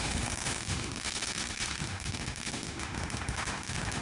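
Consumer firework going off, a dense run of rapid crackling pops.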